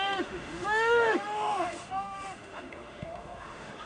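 Men shouting across a football pitch: several loud calls in the first two seconds, then a few fainter ones.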